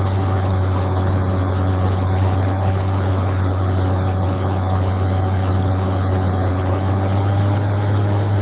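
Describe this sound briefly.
Paramotor's backpack engine and propeller running steadily in flight.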